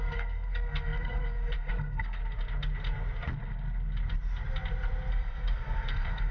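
Caterpillar 226 skid steer's diesel engine running steadily under load as the bucket pushes dirt, with frequent sharp rattling clicks over a steady whine.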